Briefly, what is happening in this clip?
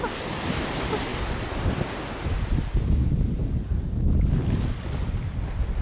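Shallow surf washing around the wader's feet with wind buffeting the microphone.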